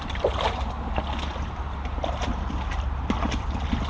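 Rubber boots wading through a shallow, stony brook: a run of irregular sloshing, splashing steps, about two a second, over the steady rush of the stream.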